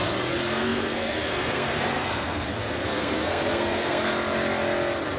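A pack of dirt late model race cars' V8 engines running together on a dirt oval, with overlapping engine notes that rise and fall as the cars go through the turn.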